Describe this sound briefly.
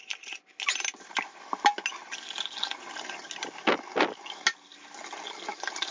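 Dish brush scrubbing inside a stainless steel YETI tumbler, with clinks and scrapes against the metal.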